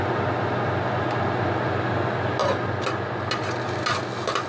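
A steady low hum, then from a little past halfway about six sharp clicks as a metal spoon taps and scoops chopped onion off a plastic plate.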